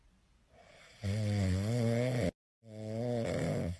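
Small dog asleep on its back, snoring: two long, loud, low-pitched snores, the first cut off suddenly, after a quiet first second.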